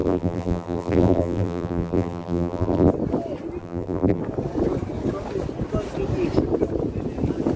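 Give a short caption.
Wind buffeting a phone microphone as a low, uneven rumble, with indistinct voices of people close by.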